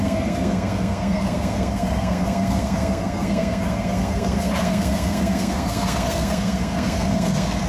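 Steady mechanical hum of indoor machinery: a low drone with a fainter higher tone above it, and a couple of faint knocks about halfway through and near the end.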